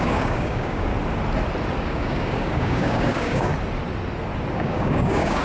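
Sea surf washing onto the beach: a steady rush that swells three times, near the start, a little past the middle and again near the end, as waves break.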